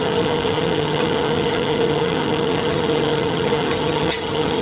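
Small benchtop wood lathe's electric motor running at a steady speed, a constant even hum, with a couple of faint clicks near the end.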